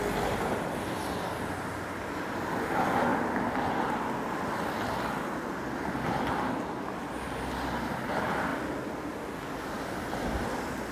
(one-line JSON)
{"title": "london, traffic at river thames", "description": "recorded july 18, 2008.", "latitude": "51.48", "longitude": "-0.15", "altitude": "9", "timezone": "GMT+1"}